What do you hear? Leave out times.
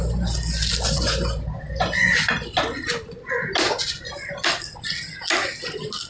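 Large cleaver-style knife chopping a king fish into steaks on a wooden block: a series of sharp knocks as the blade cuts through the fish and strikes the wood.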